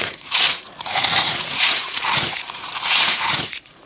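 A crunchy snack being chewed with the mouth closed, close to the microphone: loud, irregular crunching that pauses briefly near the end.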